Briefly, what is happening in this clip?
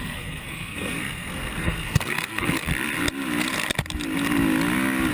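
KTM motocross bike's engine revving up and down again and again as it is ridden hard through the gears, with wind noise on the bike-mounted microphone and occasional sharp knocks.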